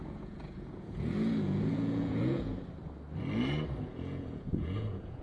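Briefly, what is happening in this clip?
Isuzu VehiCROSS V6 engine revving, its pitch rising and falling several times as the car ploughs and spins through deep snow. The engine sounds strange because its front exhaust downpipe (Y-pipe) has cracked.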